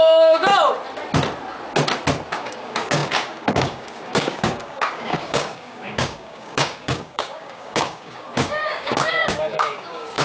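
A voice held briefly at the start, then hands drumming a beat on a wooden surface: sharp slaps and knocks, about two to three a second and a little uneven, with a short bit of voice near the end.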